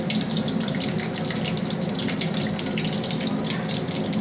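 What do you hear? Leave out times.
Food deep-frying in hot oil in a wok: a steady sizzle full of small crackles, over a low steady hum.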